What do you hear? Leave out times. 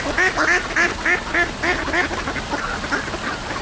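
A hen clucking in a fast run of calls.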